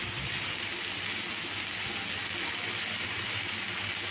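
Egg omelette paratha frying on a hot flat griddle (tawa), giving a steady sizzle.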